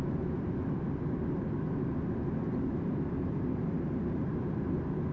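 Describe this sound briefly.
Steady engine and rushing-air noise inside the cabin of a Boeing 737 MAX 8 in flight, from its CFM LEAP-1B turbofans, mostly a deep rumble with a faint steady tone above it.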